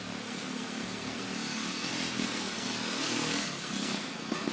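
A motor vehicle engine running steadily, swelling to a peak about three and a half seconds in and then easing off, with a few short taps near the end.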